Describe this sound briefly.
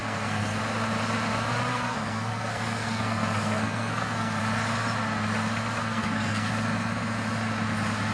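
Caterpillar 963C track loader working, its diesel engine running steadily under load as it pushes dirt with its bucket.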